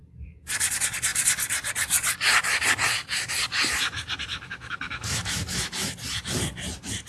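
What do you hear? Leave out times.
A small sanding pad is rubbed in quick back-and-forth strokes along the black edge paint of a coated-canvas card holder, giving a rapid, scratchy rasp.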